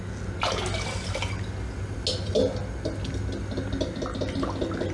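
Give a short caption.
Water poured from a plastic measuring cup into a stainless-steel pot of sugar for syrup.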